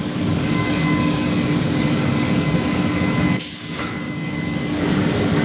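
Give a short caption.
Pneumatic wire mesh welding machine running.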